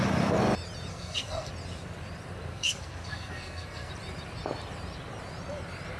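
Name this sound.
birds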